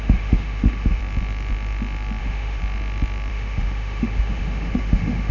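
Marker writing on a whiteboard: faint, irregular small taps and strokes over a steady electrical hum.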